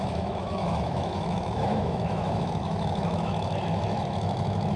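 Monster truck engine idling steadily.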